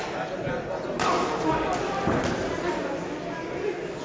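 Spectators' voices echoing in a large hall around a ring bout, with two sharp smacks of blows landing, about a second in and again about a second later.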